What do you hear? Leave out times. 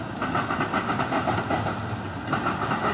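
Double-stack container cars of a CN freight train rolling past.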